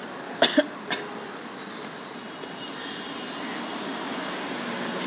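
A metal spoon clinking against plates three times, two close together and one just after a second in, over steady road-traffic noise.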